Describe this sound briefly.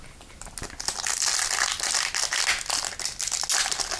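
Foil wrapper of an O-Pee-Chee Platinum hockey card pack being torn open and crinkled by hand.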